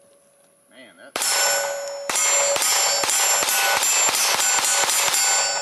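Semi-automatic pistol fired in a rapid string of about a dozen shots in roughly four seconds, starting about one and a half seconds in, with steel targets clanging and ringing as they are hit.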